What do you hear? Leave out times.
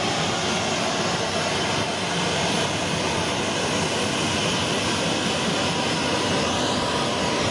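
Boeing 737 jet airliner taxiing close by, its two turbofan engines running steadily.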